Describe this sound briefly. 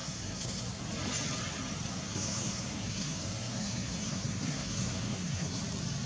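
Steady low hum of an engine running, with a few faint high chirps above it.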